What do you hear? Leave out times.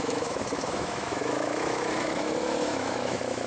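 Dirt bike engine running through rough trail riding, its pitch rising and falling with the throttle.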